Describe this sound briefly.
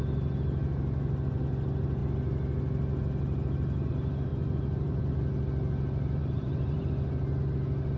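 Helicopter engine and rotors running steadily in flight: a loud, constant low drone with no change in pitch.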